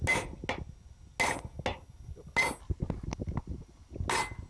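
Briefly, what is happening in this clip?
Hammer blows knocking the old wheel bearing's outer race out of a steering knuckle.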